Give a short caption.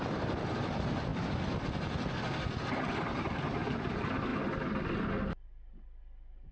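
Snowplow truck engine and plow passing in a heavy snowstorm, with strong wind noise on the microphone; the sound is loud and even.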